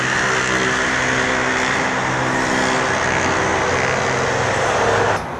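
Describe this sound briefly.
Electric metro train's traction motor whine gliding up and down in pitch in repeated sweeps as it pulls out of the station.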